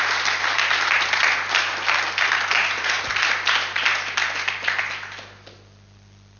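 Audience applauding, dying away about five seconds in.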